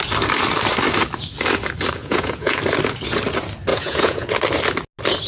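Black plastic polybags crinkling and rustling as a hand presses and firms moist potting soil around lemon seedlings, in quick irregular bursts.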